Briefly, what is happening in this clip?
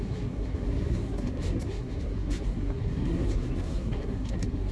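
Hurricane winds buffeting a car and rain lashing its windshield, heard from inside the cabin: a loud, steady low rumble with scattered sharp hits.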